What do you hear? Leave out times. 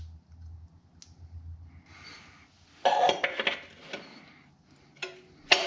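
Steel clutch fork and throwout bearing clinking and clattering against the transmission's bell housing as they are fitted over the input shaft onto the pivot ball.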